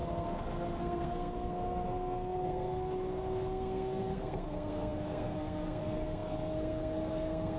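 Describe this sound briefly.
Tuned 2007 Nissan 350Z's 3.5-litre VQ35HR V6, with cams, headers, intake and exhaust, heard from inside the cabin: a steady drone while cruising.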